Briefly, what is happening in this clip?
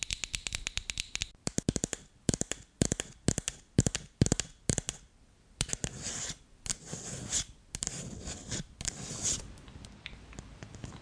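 Close-miked ASMR fingernail tapping and scratching: long nails clicking and scraping on skin and on each other in a dense, irregular run of quick taps.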